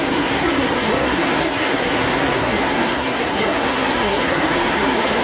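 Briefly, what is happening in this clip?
Hürlimann D70 vintage diesel tractor engine running steadily as the tractor drives along at a constant pace, heard close up from above the bonnet.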